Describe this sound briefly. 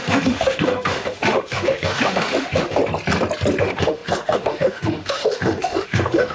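Water pouring from a 10-litre plastic jerry can into the plastic tub of a small portable washing machine, splashing onto the clothes inside. The flow is uneven, with many short surges.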